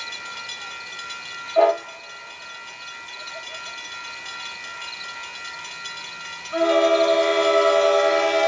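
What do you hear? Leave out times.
Approaching train's air horn blowing a series of chord blasts.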